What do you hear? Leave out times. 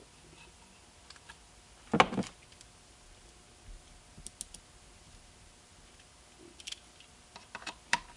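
Small clicks and taps of plastic and metal as a headlight projector assembly is handled and its adjustment screw is fitted back in with a screwdriver.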